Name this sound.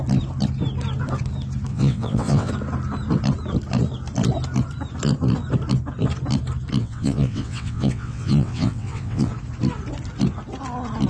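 pig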